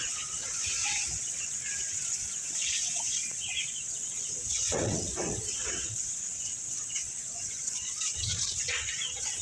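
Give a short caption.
Outdoor ambience.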